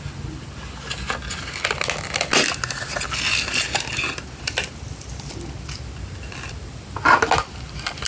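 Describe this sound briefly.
A small plastic toy case being handled and opened by hand: a few sharp plastic clicks and snaps, with short bursts of rustling and rattling as sequins and confetti are shaken out of it.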